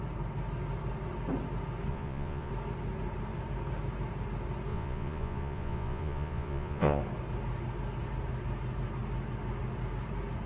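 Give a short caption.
1998 Ford F700 dump truck's 7.0L gas V8 running steadily.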